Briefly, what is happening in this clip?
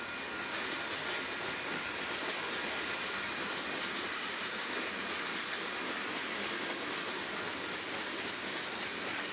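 Union Pacific manifest freight train's boxcars and hopper cars rolling past: a loud, steady rumble of steel wheels on rail with clickety-clack from the passing trucks.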